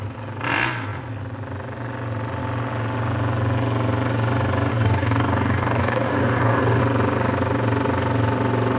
Silverstone Circuit, Towcester, UK - day of champions 2013 ... pit lane walkabout ...
day of champions ... silverstone ... pit lane walkabout ... rode lavaliers clipped to hat to ls 11 ...
England, United Kingdom, 29 August 2013, 14:08